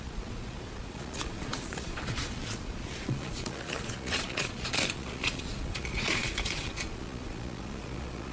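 Thin clear plastic packaging crinkling and crackling faintly in the hands, with a couple of sharper crackles about halfway through.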